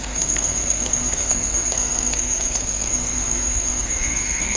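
Steady background noise of a voice-over recording: a high-pitched electrical whine and a low hum over light hiss, with a second, lower whine joining about four seconds in and faint scattered ticks.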